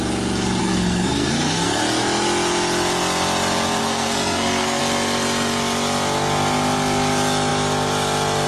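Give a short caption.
Lifted square-body Chevrolet pickup's engine revving hard under load as the truck churns through deep mud.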